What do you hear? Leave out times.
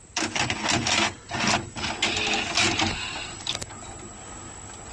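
Philips VR356 VHS recorder taking in and threading a cassette.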